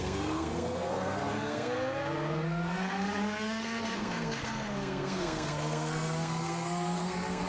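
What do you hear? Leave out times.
Several vehicle engines revving, their pitches rising and falling over one another.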